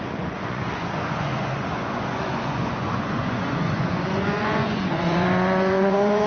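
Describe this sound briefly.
Jet noise from an F-35's single Pratt & Whitney F135 afterburning turbofan during a flypast.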